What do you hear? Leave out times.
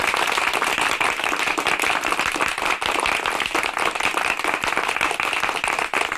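A medium-sized group applauding loudly.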